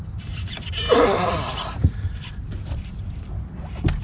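A short wordless voice sound that falls in pitch, about a second in, over a steady low rumble, with two light knocks later on.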